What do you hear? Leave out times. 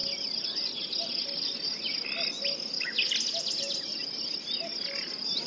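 Steady, high-pitched insect trilling, typical of crickets, with many short high chirps scattered over it.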